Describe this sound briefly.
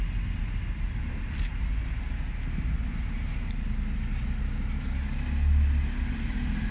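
Diesel bus engines pulling away across a bus station yard.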